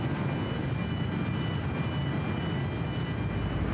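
Steady low mechanical rumble of a car ferry, heard from inside its vehicle deck. Shortly before the end it changes to wind buffeting the microphone on the open deck, with the ship's rumble beneath.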